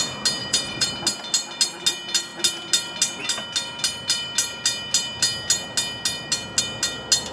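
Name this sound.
crossing bell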